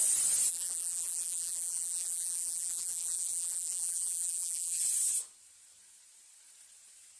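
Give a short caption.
Pressure cooker whistling.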